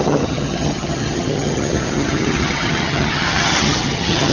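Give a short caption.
Combino tram moving slowly past close by: a steady rumble and hiss with a few sharp cracks.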